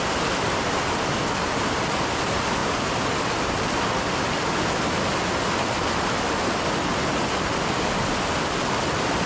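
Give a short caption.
Steady rush of white water pouring through river rapids, an even hiss that holds at one level throughout.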